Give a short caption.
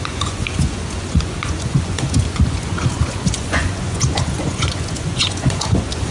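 Dachshund chewing a translucent green beaded rubber chew toy: faint, irregular clicks and crunches of teeth gnawing the toy.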